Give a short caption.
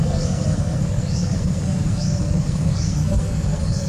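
Outdoor ambience.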